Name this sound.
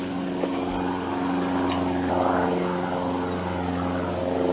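hose water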